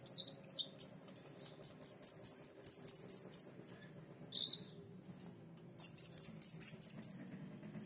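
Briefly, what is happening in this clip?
Caged kolibri ninja sunbird chirping.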